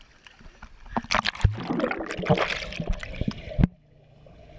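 Pool water splashing and sloshing around a camera held at the surface, the loudest splashing in the middle. Near the end the sound turns suddenly muffled as the camera goes under water.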